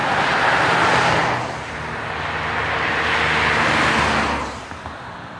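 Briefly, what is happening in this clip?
Two cars passing close by one after the other, tyre and engine noise swelling slowly and falling away.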